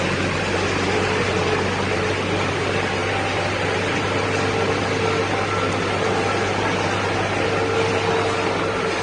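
Steady machine noise: a constant low hum under an even hiss, with a faint steady whine that fades in and out.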